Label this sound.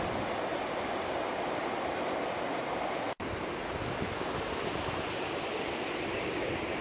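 river rapids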